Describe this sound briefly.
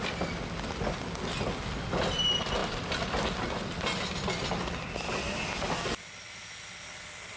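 Heavyweight steel passenger cars rolling slowly past, wheels clicking over rail joints with brief high wheel squeals.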